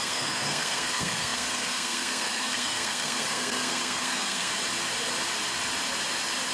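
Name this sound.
electric drill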